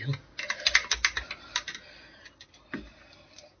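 Ice cubes dropped into a plastic glass of sattu drink, clinking against the glass and a steel spoon in a rapid run of small clicks for about two seconds. A few sparser ticks follow, then a single low knock about three seconds in.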